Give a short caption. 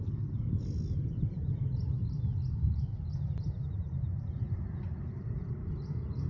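A steady low rumble with small birds chirping in short, quickly repeated calls.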